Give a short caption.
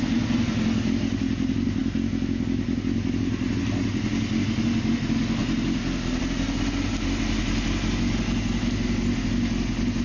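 Honda CBR600F's inline-four engine idling steadily.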